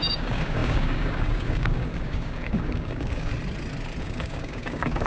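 Wind rumbling across the camera microphone and a mountain bike's knobby tyres rolling over a rough dirt and stone track, with scattered clicks and rattles.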